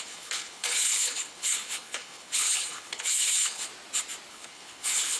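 AR-15 buffer tube being screwed into the lower receiver, metal threads scraping in short, scratchy bursts as it is turned, with a few light clicks of the end plate and castle nut.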